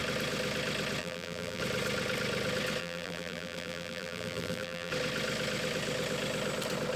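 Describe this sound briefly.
RK 37 compact tractor's diesel engine running steadily while it works a grapple holding a saw log.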